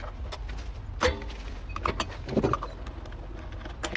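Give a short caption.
Scattered metallic clicks and clinks of a ratchet wrench and socket being handled at an engine's flywheel nut.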